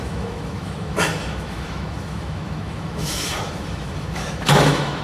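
Two sharp, forceful exhales during a heavy dumbbell set, then, near the end, a loud sudden knock with a short ringing tail as a heavy dumbbell is set down hard.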